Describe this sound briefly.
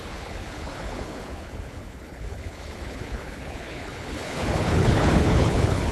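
Small sea waves breaking and washing up over a sandy beach: a steady hiss of surf that swells into louder surges as each wave comes in.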